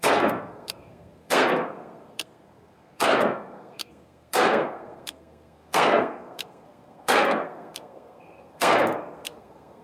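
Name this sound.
rifle gunshot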